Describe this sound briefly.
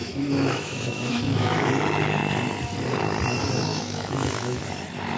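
Radio-controlled model helicopter flying.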